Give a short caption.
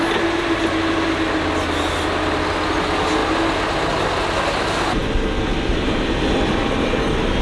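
Doosan DX225LC excavator working: diesel engine and hydraulics running steadily under load, with a clattering, clanking undertone.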